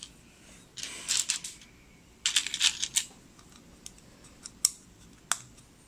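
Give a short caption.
Small plastic Sembo Block bricks clicking and clattering as they are handled and pressed together, in many short, sharp clicks at irregular spacing, some in quick clusters.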